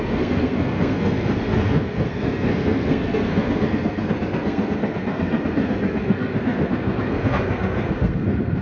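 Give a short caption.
Freight train of empty steel flat wagons rolling past at a steady pace.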